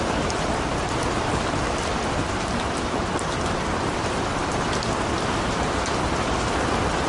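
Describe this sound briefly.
Steady pouring rain: an even hiss with scattered sharper drop ticks.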